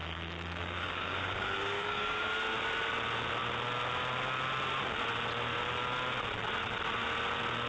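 Honda CBR250RR's 250 cc inline-four engine running at high revs under way, its pitch climbing steadily with a step about four and a half seconds in, as in a gear change, over heavy wind rush on the onboard microphone.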